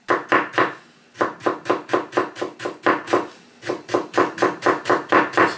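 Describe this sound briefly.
Kitchen knife cutting stacked thin sheets of daikon into fine strips on a wooden cutting board.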